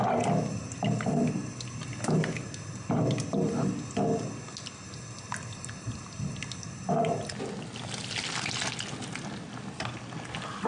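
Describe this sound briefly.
A wooden spoon stirring cream sauce and vegetables in a frying pan, with irregular scrapes and knocks.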